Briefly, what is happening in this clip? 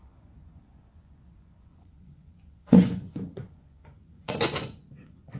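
Ceramic teapot, lid and cups clinking on a tea tray as tea is made: about seven separate sharp clinks, several with a brief high ring.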